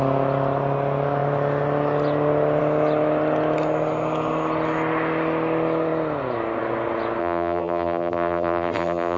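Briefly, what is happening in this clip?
Air Tractor AT-402B agricultural plane's turboprop engine and propeller.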